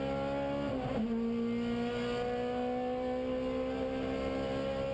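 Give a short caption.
Race car engine heard from inside the cabin at full throttle, its pitch climbing steadily in each gear and dropping sharply at each upshift, with wavering dips and rises where it slows and shifts down for corners.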